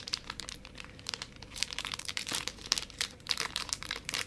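Crinkly plastic wrapper of a packaged cookie snack being handled and squeezed in the hands, making a rapid, irregular string of sharp crackles.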